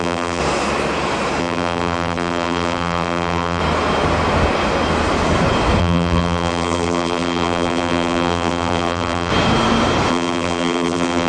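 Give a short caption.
Japan Airlines Boeing 787's GEnx jet engines on final approach and landing, a steady jet noise with a whine that slowly rises in pitch.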